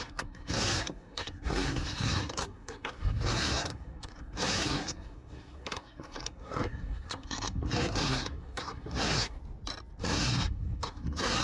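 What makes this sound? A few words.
chainsaw file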